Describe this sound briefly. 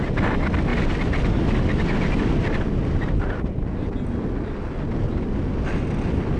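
Wind rushing over the camera's microphone in flight on a tandem paraglider: a loud, low, rough rumble that swells and eases in gusts.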